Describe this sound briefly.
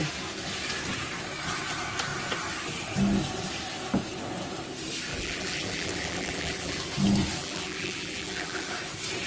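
Water running from a handheld shower spray head onto a dog's wet coat and splashing into the tub, a steady hiss, as the shampoo is rinsed out.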